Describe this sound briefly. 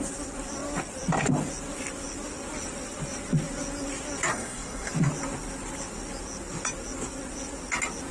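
Honeybees humming steadily around open hives, with repeated sharp knocks and clicks as a wooden hive lid is set down and its metal latches are snapped shut.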